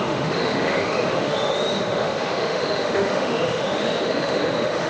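High whine of a radio-controlled model's electric drive. It falls in pitch, climbs back about two seconds in and climbs again near the end, over a steady noisy background.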